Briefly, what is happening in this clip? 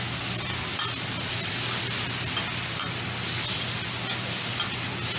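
Shrimp, beef and noodles sizzling on a steel flat-top griddle while metal spatulas scrape and stir them, with scattered sharp clacks of spatula on steel over a steady low hum.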